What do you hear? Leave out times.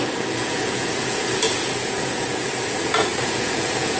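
Stir-frying in a black steel wok.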